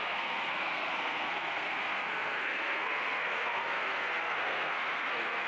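Fast-flowing shallow stream rushing over boulders and small cascades: a steady rush of water.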